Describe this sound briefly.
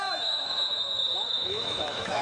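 Basketball being dribbled on a hardwood gym floor.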